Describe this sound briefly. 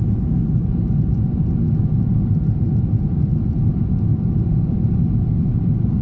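Cabin noise of a Boeing 777-300ER climbing out after takeoff, heard from inside the cabin: a steady, loud roar of its GE90 jet engines and rushing air.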